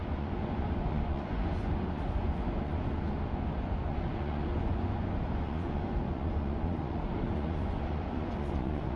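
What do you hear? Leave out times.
Inside a Mercedes-Benz eCitaro battery-electric bus on the move: a steady road and tyre rumble.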